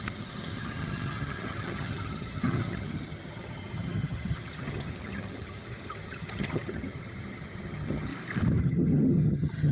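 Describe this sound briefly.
Underwater water noise picked up by a snorkeler's camera: a steady hiss and slosh.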